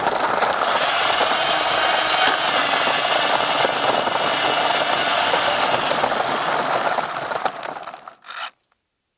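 Electric RC plane heard from its own onboard camera: loud rushing and scraping as it skims and touches down through grass, with a thin motor whine that dies away partway through. The scraping fades, then stops suddenly about eight and a half seconds in as the plane comes to rest.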